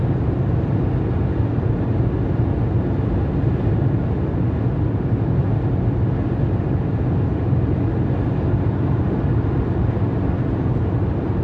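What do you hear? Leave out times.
Steady road noise inside a car's cabin while cruising on a motorway: a constant low rumble of tyres and engine.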